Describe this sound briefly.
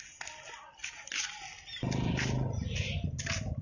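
Indistinct voices and outdoor background sound in short cut-together clips.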